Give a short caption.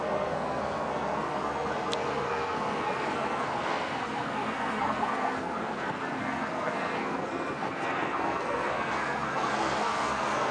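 Road traffic on a highway: buses and cars running and passing, a continuous mixed noise with a wavering warble through it.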